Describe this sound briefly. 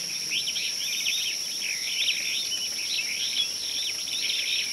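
Outdoor ambience of dense, continuous chirping from insects and birds, with a constant high-pitched whine above it.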